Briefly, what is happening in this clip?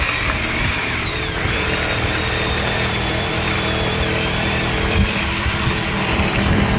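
Electric motors and plastic gearboxes of radio-controlled model vehicles whining as a toy bulldozer pushes a stuck toy dump truck through mud.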